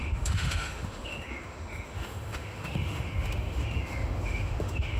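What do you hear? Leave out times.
Outdoor background with a low rumble and birds chirping in short, repeated calls, while a horse moves on soft dirt with a few faint hoof thuds.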